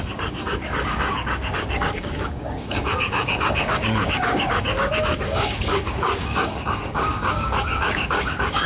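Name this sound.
dog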